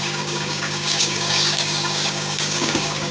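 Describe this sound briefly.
Aquarium equipment humming steadily in a low tone, with a faint hiss and scattered small ticks.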